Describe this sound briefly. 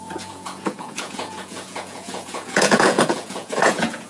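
A few sharp knocks and clicks.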